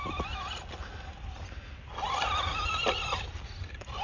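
Carson Mega Duster electric RC monster truck's motor whining, rising and falling in pitch as the throttle is worked. It is strongest from about two seconds in, with a shorter rise near the end.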